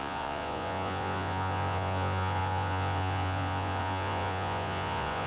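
An engine or motor running with a steady low hum.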